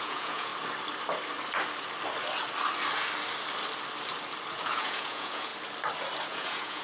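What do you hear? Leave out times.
Minced meat and onions sizzling steadily in a frying pan, with occasional knocks and scrapes as a wooden spoon stirs them.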